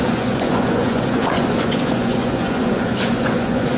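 A pen writing on paper: faint scratches and light taps, one a little louder about one and a half seconds in, over a steady low room hum.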